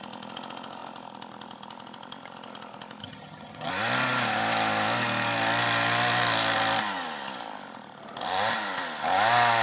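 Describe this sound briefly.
Chainsaw cutting into small evergreen trees, its motor revving up and dropping back again and again.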